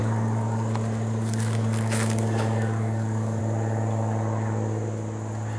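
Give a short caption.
Propeller airplane flying over.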